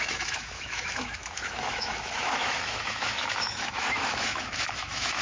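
Live crawfish rustling and clicking as a mass of them is handled in a container for washing, their shells scraping and clattering against each other, with a few sharper clicks near the end.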